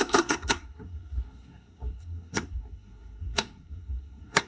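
Sharp clicks from the hand-worked controls of a REM cathode-recovery CRT tester: a quick run of clicks at the start, then three single clicks about a second apart.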